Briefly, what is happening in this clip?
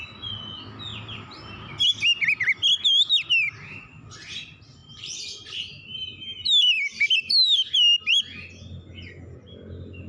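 Oriental magpie-robin (kacer) singing loudly.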